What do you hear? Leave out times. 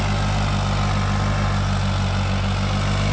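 New Holland 3600-2 tractor's diesel engine running hard as it pulls a fully loaded trolley of earth.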